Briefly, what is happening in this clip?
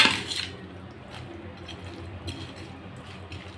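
Large steel spoon scraping and clinking against a stainless steel plate while mixing raw chicken, onion and potato with spice powders and mustard oil.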